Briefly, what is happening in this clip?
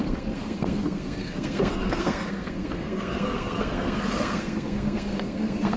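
Electric mountain bike being ridden along a leaf-covered dirt trail: steady tyre and riding noise with a constant low hum. Sharp knocks and rattles come as the bike hits bumps.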